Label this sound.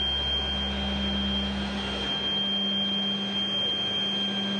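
machinery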